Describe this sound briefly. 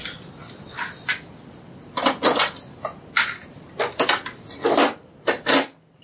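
Sharp plastic clicks and knocks from a Panasonic RX-DT55 boombox's buttons and cassette deck being worked by hand.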